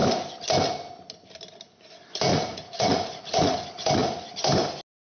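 Slide hammer on a blind bearing puller striking its stop in repeated metal-on-metal clangs that ring briefly, about two blows a second: two blows, a pause, then five more, cutting off abruptly near the end. The blows are driving out a stuck wheel bearing, which proved a lot tougher to shift than the one on the other side.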